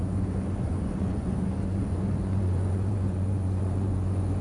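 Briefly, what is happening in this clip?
Cabin noise of a Cessna 208B Grand Caravan's single turboprop at takeoff power during the takeoff roll: a loud, steady propeller drone with a thin high turbine whine.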